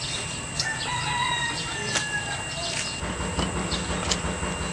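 A rooster crowing in the background about a second in, a slightly falling call lasting about a second, among scattered light knocks.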